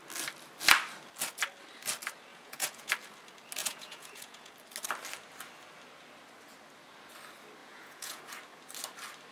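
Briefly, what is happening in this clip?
Kitchen knife chopping cabbage, green bell pepper and cauliflower on a wooden cutting board: irregular sharp knocks of the blade striking the board.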